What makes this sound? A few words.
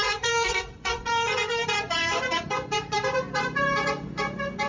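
bus horn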